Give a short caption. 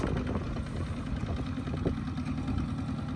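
Single-cylinder diesel engines of two-wheel walking tractors chugging under load as they haul trailers of rice sheaves.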